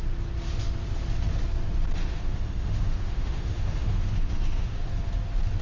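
Volvo Gemini double-decker bus under way, heard from inside on the upper deck: a steady low engine and road rumble with a faint steady hum through it.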